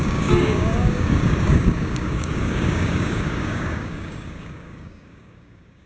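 City road traffic: a steady rumble of cars and trucks with wind on the microphone, fading out over the last two or three seconds.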